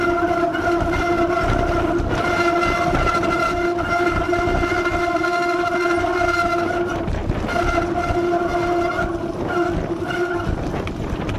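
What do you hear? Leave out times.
Mountain bike moving at speed, heard from a camera on the rider: wind rumbling over the microphone, with a steady, high buzz from the bike that cuts out and comes back several times.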